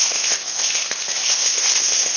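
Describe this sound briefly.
Clear plastic packaging crinkling unevenly as hands open the bags around small plastic toy parts.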